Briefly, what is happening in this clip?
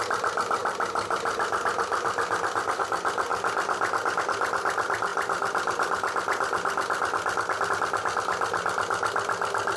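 Model two-cylinder V flame-licker (vacuum) engine running steadily, with a rapid, even beat.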